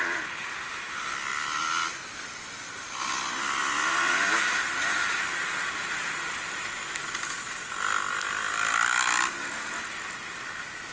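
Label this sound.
racing engine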